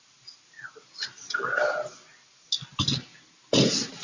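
A few sharp clicks and knocks, the loudest just before the end, with a short muffled voice in the middle.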